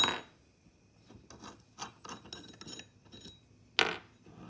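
Steel hex bolts and a steel chain sprocket being handled on a wooden bench. There is a sharp, ringing metal clink just after the start, small clicks and taps, and a louder knock about four seconds in as a bolt is set down.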